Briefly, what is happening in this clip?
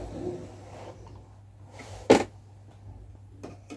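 Wooden spinning wheel in use while yarn is spun.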